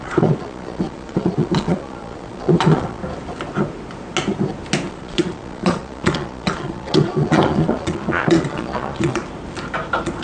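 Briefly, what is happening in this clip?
Metal fork mashing avocado in an enamel bowl, the tines clinking and scraping against the bowl in a rapid series of short knocks.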